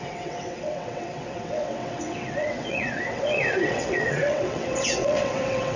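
Wild birds chirping: short high tweets scattered throughout, with a quick run of swooping chirps about two and a half to three and a half seconds in.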